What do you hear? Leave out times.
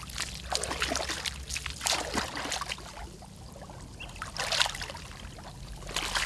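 Hands scooping and working wet mud in shallow muddy water, with irregular splashes and water pouring and dribbling off.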